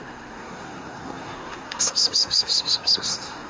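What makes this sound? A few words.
cricket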